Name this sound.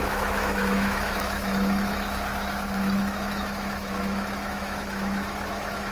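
truck engine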